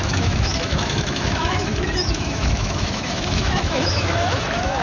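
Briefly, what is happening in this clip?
A low, steady rumble with faint voices of people talking in the background.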